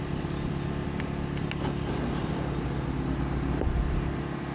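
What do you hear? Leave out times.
A steady low engine hum at one unchanging pitch.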